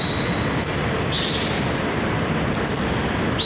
Tallinn Linnahall
melting snow, water dropping from ceiling at Linnahall, the more and more abandoned former town hall of Tallinn